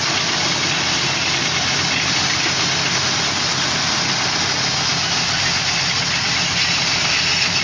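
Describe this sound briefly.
Heavy diesel engines idling steadily, a low, even engine note that runs on without a break: a self-loader truck and a tracked excavator at work.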